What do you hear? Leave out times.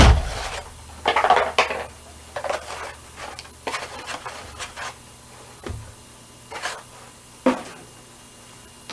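Molded paper-pulp packaging being pulled apart from a Sizzix Big Shot die-cutting machine: scattered rustles, scrapes and knocks of handling.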